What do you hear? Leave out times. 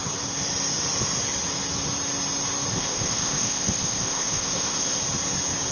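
Spindle motor of a pantograph nameplate engraving machine running steadily with a high whine while the cutter engraves a plate.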